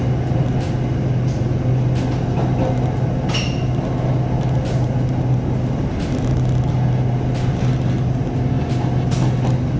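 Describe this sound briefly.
SRT Red Line electric commuter train running between stations: a steady low hum with rumble from inside the carriage, and a few short ticks here and there.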